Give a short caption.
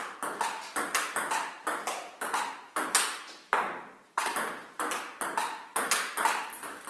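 Table tennis balls clicking off paddles and bouncing on the table in a fast, continuous backhand drill, a quick even stream of sharp pings.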